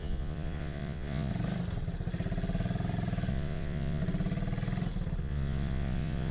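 Motorcycle engine running steadily as the bike rides along, heard from the rider's seat, with an even low pulsing.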